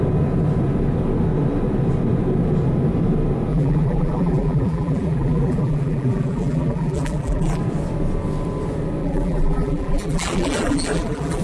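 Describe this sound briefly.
Interior of an Alstom tram running on its line: a steady low rumble of the running gear with a faint electric hum, easing off gradually as the tram slows for a stop.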